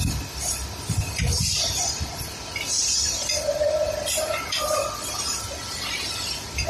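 Scattered metallic clinks and dull knocks of hand tools and metal parts against the Toyota Land Cruiser's front differential housing while it is being unbolted.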